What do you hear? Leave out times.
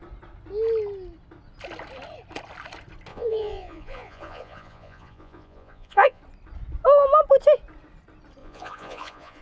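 Water splashing and sloshing in a plastic tub as a toddler slaps and paddles it with their hands, in many short irregular splashes. Short voice sounds come in between.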